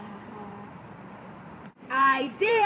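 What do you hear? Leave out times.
Insects in the trees keeping up a steady, high-pitched drone.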